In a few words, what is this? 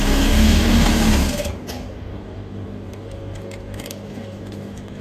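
sewing machine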